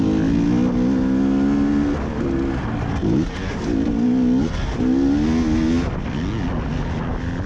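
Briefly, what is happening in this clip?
300 cc two-stroke enduro motorcycle engine revving up and falling back again and again as the rider opens and closes the throttle through the corners.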